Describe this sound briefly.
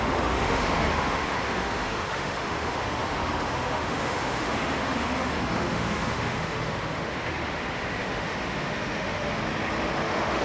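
Steady road traffic noise with a low engine hum.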